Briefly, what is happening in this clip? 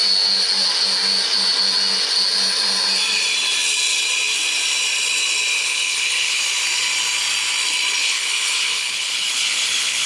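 Angle grinder with a cutting disc running steadily as it cuts through mortar and soft concrete around the bricks, a continuous high whine and grinding hiss.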